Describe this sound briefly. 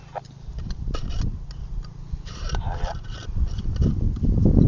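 Small brass alcohol burner being handled and taken apart: its screw cap and metal parts clink and scrape in a string of short, light ticks.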